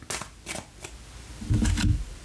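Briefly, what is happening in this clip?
Tarot cards being handled and drawn from a deck: a few sharp snaps and taps spread through.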